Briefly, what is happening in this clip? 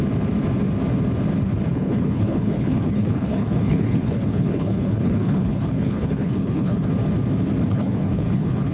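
Inside the cabin of an Embraer 175 at takeoff power: its two GE CF34-8E turbofan engines run with a steady, heavy rumble and a few thin steady whining tones above it, as the jet leaves the runway and climbs.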